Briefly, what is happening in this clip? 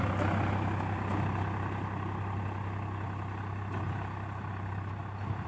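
Tractor engine running steadily while ploughing, growing gradually fainter.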